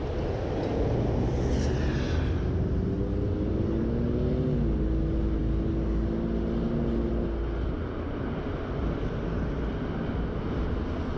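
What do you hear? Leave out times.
Vehicle engines and road rumble in city traffic, with engines rising in pitch as they accelerate now and then.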